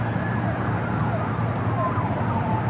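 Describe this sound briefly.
Emergency-vehicle siren wailing.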